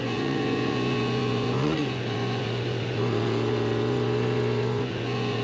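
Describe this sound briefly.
Honda CG 160 Start's single-cylinder four-stroke engine running while the motorcycle is ridden.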